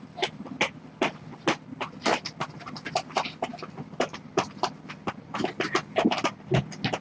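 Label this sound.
clicks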